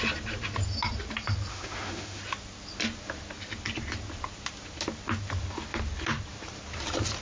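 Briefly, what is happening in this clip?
Irregular clicks, taps and clatter of metal parts and hand tools being handled as a Husqvarna 44 chainsaw is dismantled: the cylinder is lifted off and the crankcase screws are worked with a screwdriver.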